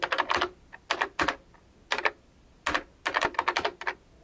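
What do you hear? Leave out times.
Computer keyboard keys clicking in quick, irregular bursts of keystrokes with short pauses between them, as a word is typed.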